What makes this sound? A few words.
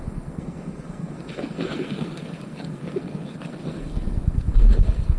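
wind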